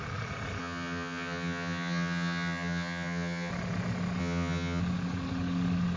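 Model Class 20 diesel locomotive running with its sound-decoder diesel engine note, a steady low hum that grows louder and stronger from about three and a half seconds in.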